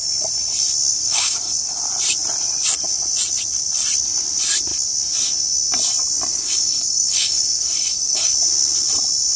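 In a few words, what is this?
insects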